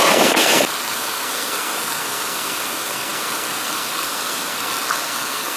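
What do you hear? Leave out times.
Heavy rain in a thunderstorm.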